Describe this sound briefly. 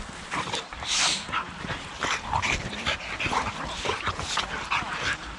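Two boxer dogs play-wrestling, panting and whimpering in many short, irregular sounds.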